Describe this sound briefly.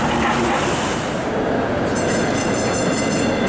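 Street traffic and vintage PCC streetcars running along the rails.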